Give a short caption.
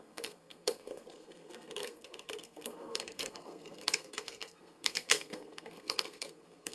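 Irregular small clicks, taps and light rattles of hands and a small screwdriver working on a Toshiba laptop's plastic underside.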